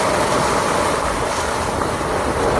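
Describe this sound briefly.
Wind buffeting the microphone and rough sea rushing past the hull of a Luffe 37 sailing yacht under way, rising and falling in gusts, with a faint steady hum underneath.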